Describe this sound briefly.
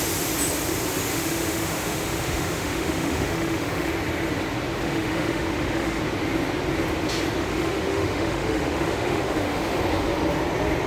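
Interior of an R62A subway car as it pulls out of the station and gets under way: a steady rumble of motors and wheels on the rails.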